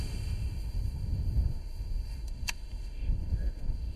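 Wind rumbling on the microphone while a Shimano Scorpion baitcasting reel is cast, its spool giving a faint falling whine in the first second. A single sharp click comes about two and a half seconds in.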